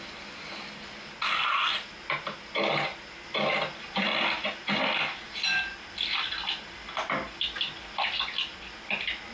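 Irregular clatter of kitchen utensils played through a television's speaker: a cleaver chopping a block of chocolate on a board, then a spatula knocking and clinking against a glass bowl.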